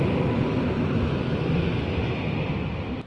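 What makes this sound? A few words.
train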